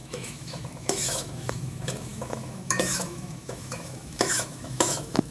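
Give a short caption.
Steel spoon stirring and scraping semolina as it roasts in hot ghee in a steel pot, with frequent sharp clinks of the spoon against the pot over a soft sizzle.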